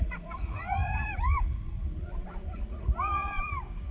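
Two high-pitched, whimpering whine-like cries, each under a second and rising then falling in pitch, about two seconds apart.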